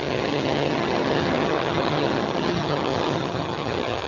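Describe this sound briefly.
Ocean swell breaking and washing over the rocks at the foot of a sea cliff.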